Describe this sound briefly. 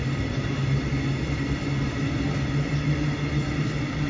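Freight train of open coal wagons rolling past on the track: a steady rumble of steel wheels on rail with low droning tones.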